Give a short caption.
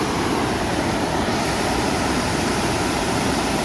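Muddy floodwater pouring over a concrete dam spillway.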